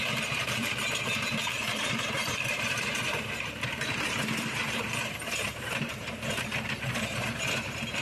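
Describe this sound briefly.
Mahindra 475 DI Sarpanch tractor's diesel engine running steadily under load, driving a Shaktiman rotavator that tills dry soil.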